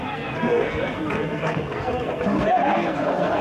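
Footballers and spectators calling out over one another during play, with one loud call about two and a half seconds in.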